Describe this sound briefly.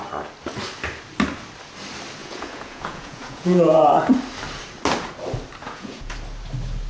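Clothing and gear being packed by hand into a plastic storage box: scattered knocks, clicks and rustles, with short bits of talk between them.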